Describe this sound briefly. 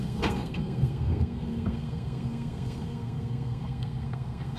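Caterpillar hydraulic excavator's diesel engine running steadily under load while it digs and loads soil, with a few sharp clanks along the way.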